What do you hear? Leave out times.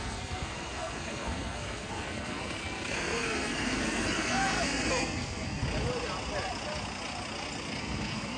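City street traffic.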